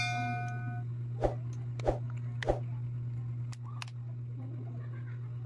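A short metallic clang that rings for about a second. It is followed by three sharp snaps about half a second apart as the smartphone's back cover clips into the frame.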